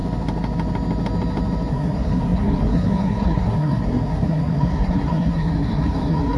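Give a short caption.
Helicopter engine and rotor running steadily and loudly in flight, a constant drone with a fast pulsing rotor beat.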